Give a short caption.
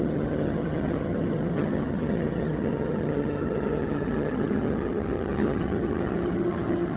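Metro train running through a tunnel, heard from inside the car: a steady rumble of wheels on rail with a motor whine and faint clicking from the track.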